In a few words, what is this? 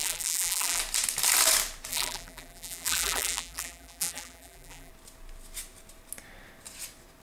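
card pack wrapper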